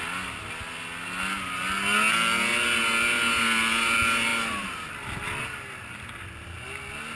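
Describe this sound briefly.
Snowmobile engine revving up and easing off again and again as the sled works through deep snow, its pitch climbing and falling.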